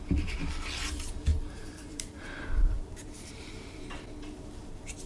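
Hands rubbing and rustling on paper and handling a plastic felt-tip marker, with small clicks and a heavier thump on the desk about two and a half seconds in; near the end the marker's cap is being twisted and pulled.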